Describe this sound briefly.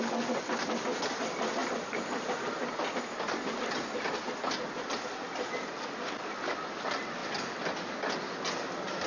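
Narrow-gauge Hunslet quarry saddle-tank steam locomotive approaching and passing with its train.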